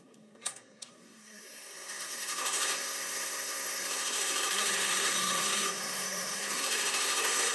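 Wood lathe switched on with a click about half a second in, spinning up over a couple of seconds and running with a steady high-pitched whine. A pencil held against the spinning ash blank to mark lines adds a scratchy hiss. The lathe is switched off near the end.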